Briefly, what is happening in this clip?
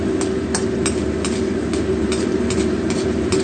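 Chana dal and peanuts frying in hot oil in an iron kadai, crackling with many small irregular pops, while a steel ladle stirs and scrapes against the pan. A steady hum runs underneath.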